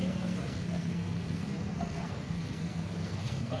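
Street traffic: a steady low engine hum from vehicles on the road, with voices talking in the background.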